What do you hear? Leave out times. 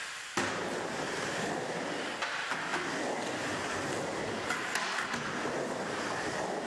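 Skateboard wheels rolling on a vert ramp, a continuous rumble as the skater carves back and forth.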